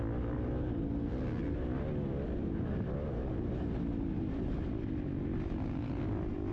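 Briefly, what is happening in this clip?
Husqvarna FC350 single-cylinder four-stroke motocross bike engine running hard under race load, its pitch rising and falling with the throttle and gear changes, with rushing wind noise.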